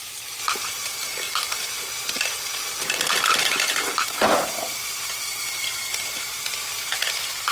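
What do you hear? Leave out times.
Lego Great Ball Contraption module running: small plastic balls clicking and clattering as the moving Lego arms lift them and they drop into a plastic bowl. Irregular sharp clicks sound over a steady faint background.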